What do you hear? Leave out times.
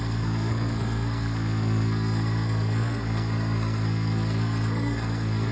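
HAIHONG CTX8010 mini excavator's engine running with a steady low drone while the machine works its arm and bucket.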